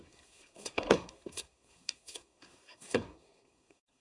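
Salt playdough being kneaded by hand in a bowl: a series of irregular thumps and knocks as the dough is pressed and pushed against the bowl, the loudest about a second in and just after three seconds in.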